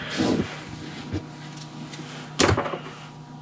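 Trading cards being handled and set down on a wooden desk: a few soft, faint handling sounds and one sharper tap about two-thirds of the way through.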